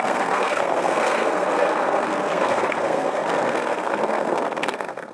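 Skateboard wheels rolling over brick paving, a steady rough rumble that eases off shortly before the end.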